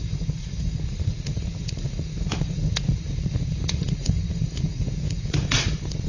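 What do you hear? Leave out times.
Fire crackling: sharp pops at irregular intervals, often two or three close together, over a faint low rumble of the flames.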